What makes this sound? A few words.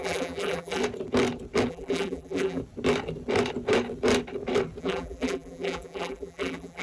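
chalk chewing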